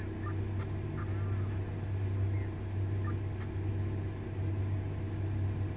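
Steady low engine rumble heard from inside a vehicle cab, with a Liebherr 9100 mining excavator loading a Komatsu HD785-7 haul truck just ahead. A few faint short high squeaks sound in the first half.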